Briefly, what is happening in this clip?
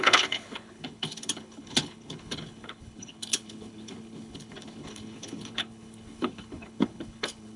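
Steel rack parts and hand tools clanking and knocking in a pickup's metal bed as the rack is fitted and bolted down: irregular sharp metal clicks and knocks throughout.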